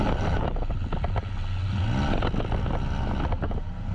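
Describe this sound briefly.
Van engines revving up and down at a demolition derby, mixed with repeated crashes and metal scraping as the vans hit each other.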